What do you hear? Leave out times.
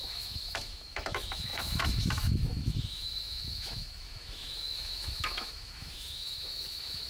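An insect calling in a steady repeating pattern.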